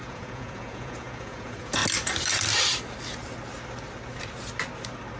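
A short hard clatter and rustle about one and a half seconds in, as scissors are set down and a paper booklet is handled, with one small tick a little later; otherwise quiet.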